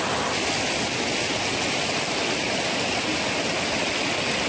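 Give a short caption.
Shallow forest stream running over rocks and stones, a steady rushing and rippling of water.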